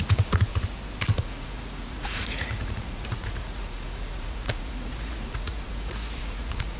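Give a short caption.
Typing on a computer keyboard.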